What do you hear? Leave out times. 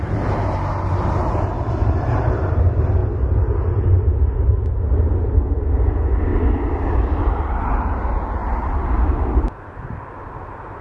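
Jet engines of an Airbus A319 airliner on final approach.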